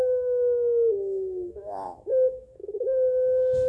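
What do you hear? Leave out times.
A female puter pelung (a long-cooing variety of the ringneck/Barbary dove) gives long drawn-out coos, calling for a male.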